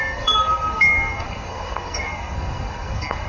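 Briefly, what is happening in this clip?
Tubular wind chime of long metal tubes struck irregularly by the breeze, ringing out scattered notes at several pitches, with wind rumbling on the microphone.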